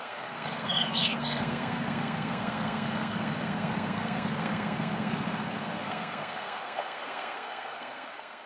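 Stream water cascading over rocks, a steady rush, with a few short bird chirps about half a second in; the sound fades out near the end.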